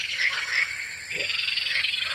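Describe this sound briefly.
Frogs calling in a chorus: overlapping rapid pulsed croaks.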